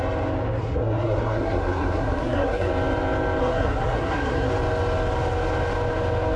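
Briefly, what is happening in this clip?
BNSF freight locomotive's multi-chime air horn sounded in long, nearly unbroken blasts, with a few short breaks, over a heavy steady low rumble of the moving train.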